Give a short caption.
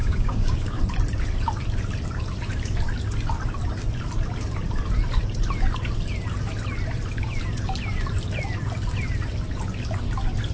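A shallow stream trickling and dripping over rocks, a steady babble of many small quick splashes.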